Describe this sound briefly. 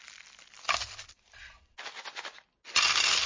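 Candy packaging handled up close: plastic wrappers crinkling and tearing open, and candies pouring and clattering into a plastic serving tray, in separate bursts with short pauses and sharp clicks between them.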